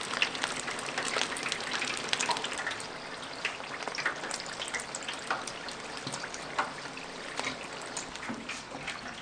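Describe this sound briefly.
Battered frogs deep-frying in hot oil.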